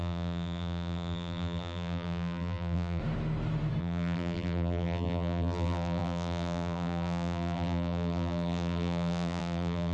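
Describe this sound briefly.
Touring race car engines running hard as the cars pass through a tight street-circuit corner, the engine pitch rising and falling as they slow and accelerate away, with several cars passing in turn.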